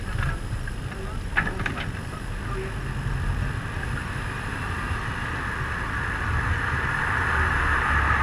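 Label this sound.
passing vehicle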